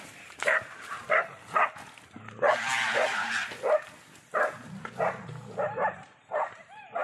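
A dog barking over and over in short, sharp barks, with a longer, harsher noise about two and a half seconds in. The sound cuts off abruptly near the end.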